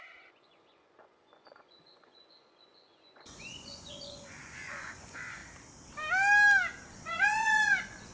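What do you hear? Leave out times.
Indian peacock calling.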